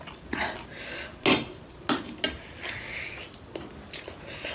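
Eating sounds: metal forks clinking against plates of noodles, with chewing between the clinks. One sharp clink about a second in is the loudest, followed by a few lighter ones.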